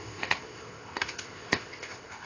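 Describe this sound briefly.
Heavy butcher's knife chopping beef on a wooden stump chopping block.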